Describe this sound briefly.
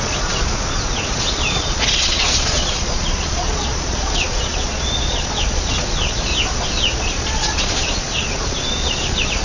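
Outdoor farm ambience: a steady high drone under many short, high chirps from small birds.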